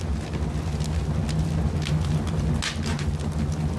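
Wood fire crackling: a handful of sharp pops and snaps at irregular intervals, the loudest near three seconds in, over a steady low hum.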